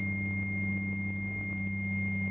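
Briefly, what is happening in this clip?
Cat 345D excavator's diesel engine running steadily, heard from the cab, its note dipping briefly several times as the hydraulics take load.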